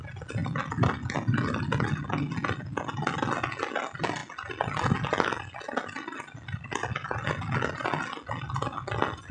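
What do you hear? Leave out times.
Walking through wet grass and mud along a flooded rice-paddy bund in the rain: an irregular crackling, rustling and rubbing noise of footsteps and rain.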